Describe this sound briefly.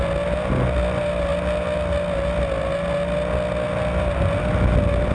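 Onboard sound of a winged dirt-track sprint car's engine running flat out at high revs, its pitch wavering slightly up and down with the throttle through the turns.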